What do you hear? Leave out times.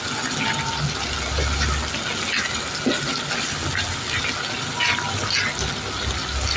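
A wooden spatula stirring white beans in sauce in a pan, with soft scrapes and scattered light clicks over the faint sizzle and bubbling of the sauce cooking.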